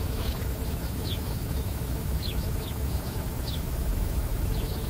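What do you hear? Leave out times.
Outdoor ambience by a pond.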